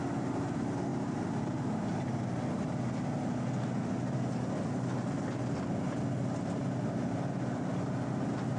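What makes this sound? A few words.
wood chipper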